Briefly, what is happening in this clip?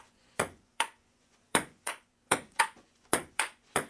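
Table tennis rally.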